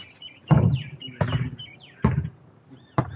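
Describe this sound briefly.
Volleyball thumps: about six sharp hits of the ball, unevenly spaced, the first two loudest. Birds chirp between them.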